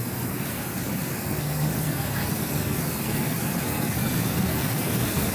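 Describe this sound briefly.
Engine oil being poured from bottles through funnels into an engine's oil filler, heard as a steady rushing hiss.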